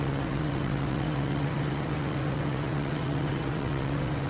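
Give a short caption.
Steady electrical mains hum over a constant hiss, unchanging throughout, with no distinct knocks or scraping above it.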